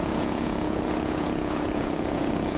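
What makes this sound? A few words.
engine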